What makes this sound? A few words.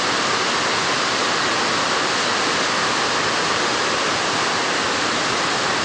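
rain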